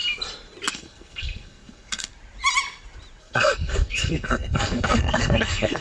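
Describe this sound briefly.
Animal calls.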